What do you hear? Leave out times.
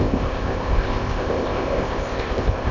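Hankai Tramway Mo 161-class tram running on its track, its nose-suspended traction motors and gears giving a steady hum, with the wheels clicking over rail joints.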